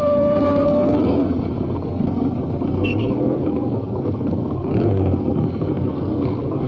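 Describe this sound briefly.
Motorcycle engines running and revving on the soundtrack, several machines together.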